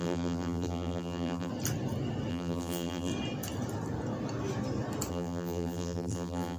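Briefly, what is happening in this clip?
Fingers scooping soft food off a ceramic plate by hand: wet squishing with a few light clicks against the plate, over a steady low background noise.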